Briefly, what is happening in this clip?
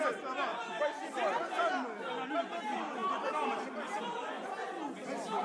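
A crowd of many people talking at once in a large room, their voices overlapping into a dense, continuous chatter with no single voice standing out.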